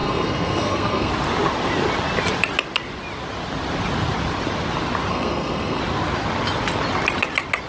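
Sharp, short clicks: three in quick succession about two and a half seconds in, then a quicker run of five near the end, over a faint steady outdoor background.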